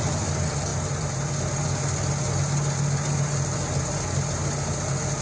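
1967 Cadillac Eldorado's original 429 cubic inch V8 idling steadily with the hood open.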